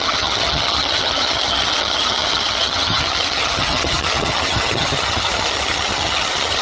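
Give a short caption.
A small forest creek tumbling over limestone ledges in a low waterfall: a steady rush of falling water, with a few brief knocks here and there.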